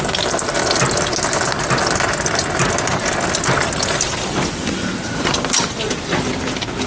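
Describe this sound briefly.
Engine coolant dripping and trickling from disconnected hoses into a drain pan, with the clicking of a ratchet wrench undoing the throttle body's bolts.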